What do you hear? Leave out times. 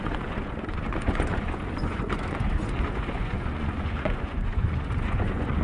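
Electric mountain bike being ridden down a rough trail: the tyres roll over the loose surface in a steady crackling rush with frequent small knocks and rattles from the bike.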